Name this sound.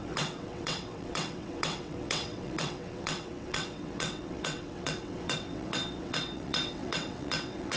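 hammer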